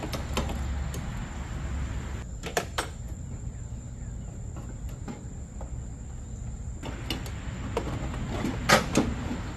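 Hand wrench working the factory hood hinge bolts loose: a quick run of small metallic clicks at first, then scattered clinks and knocks of tool on hinge, the loudest about eight and a half seconds in.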